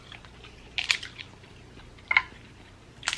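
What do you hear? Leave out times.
Cooked Dungeness crab leg shells cracking and snapping as they are broken apart by hand.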